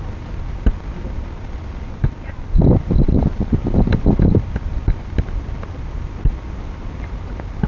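Punches and kicks slapping into hand-held focus mitts: single sharp smacks spaced a second or more apart, with a quick flurry of strikes in the middle.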